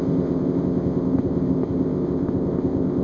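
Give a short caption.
Turboprop airliner in cruise heard from inside the cabin: a steady low propeller drone over constant rushing noise.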